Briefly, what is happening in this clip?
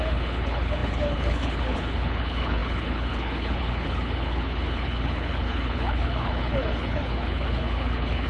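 A steady low rumble runs throughout.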